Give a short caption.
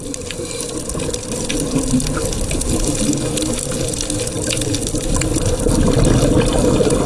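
Underwater sound of a scuba diver breathing through a regulator.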